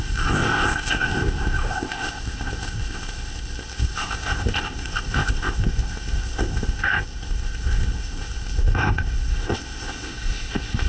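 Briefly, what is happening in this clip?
Underwater sound picked up by a camera in its housing: a steady muffled rumble of moving water, broken by scattered sharp clicks and knocks.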